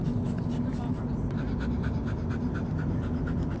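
A dog panting steadily, about four pants a second, over the low running noise of a car cabin on the move.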